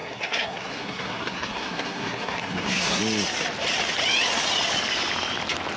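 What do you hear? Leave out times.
Whole snapper and parrot fish sizzling steadily in sauce in a frying pan, under a steady hum of vehicle noise.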